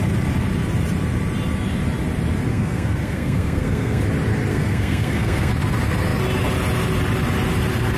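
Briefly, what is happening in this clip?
Steady street traffic noise.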